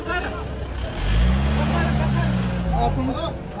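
A van ambulance's engine revs up and drops back over about two seconds, starting a second in, with men's voices around it.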